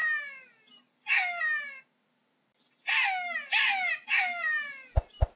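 Jackal yelping: five high, wailing calls, each falling in pitch, in two groups with about a second's pause between. Three sharp clicks near the end.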